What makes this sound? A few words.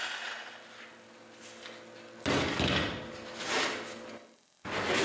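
sheet metal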